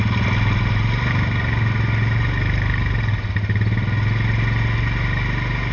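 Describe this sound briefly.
Honda ATV engine running as the quad drives through a mud hole.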